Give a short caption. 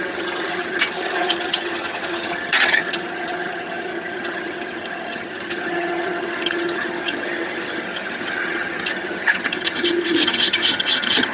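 Hand file rasping across the slot of a cast aluminium fly cutter body clamped in a bench vice, in runs of quick strokes broken by pauses. A few sharp clicks of the file against the work.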